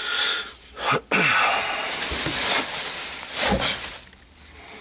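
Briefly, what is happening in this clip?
Handling noise.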